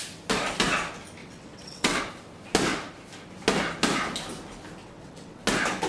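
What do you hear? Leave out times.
Boxing gloves punching a hanging heavy bag in quick combinations of two to four blows, with short pauses between them.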